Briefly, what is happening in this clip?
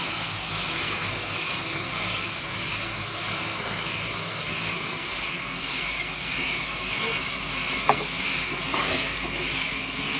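Large vertical band saw running and ripping hardwood beams into planks, a steady hissing rasp from the blade.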